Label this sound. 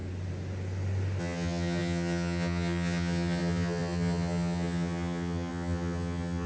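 aircraft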